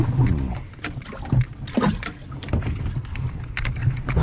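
Knocks and clatter of handling gear in a small fishing boat, a few sharp knocks scattered through, over a low steady hum.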